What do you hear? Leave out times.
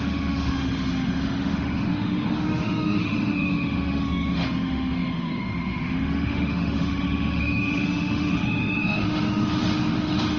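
Peterbilt 320 garbage truck's engine running steadily, with a thin high whine that drifts slightly up and down in pitch.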